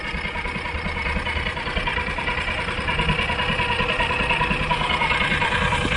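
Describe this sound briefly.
Small outboard motor on an inflatable dinghy running steadily at low speed.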